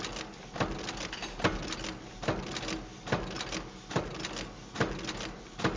monheim, frohnstr, kettenherstellung - monheim, frohnstr, kettenmaschine 3
werkhalle - kettenherstellung - maschine 03
aufnahme mit direktmikrophonie stereo
soundmap nrw - social ambiences - sound in public spaces - in & outdoor nearfield recordings